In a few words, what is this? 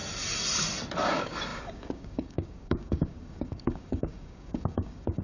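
breathing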